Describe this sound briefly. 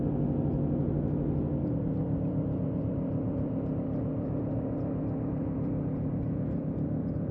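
Electric trolling motor on a bass boat running with a steady hum, its tone shifting in steps a few times as the speed changes.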